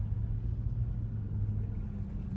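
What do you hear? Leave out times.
Inside a car cabin while driving slowly.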